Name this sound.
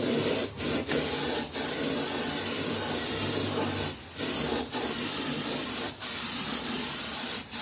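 spray gun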